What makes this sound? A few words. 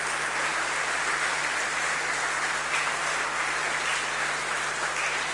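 audience applause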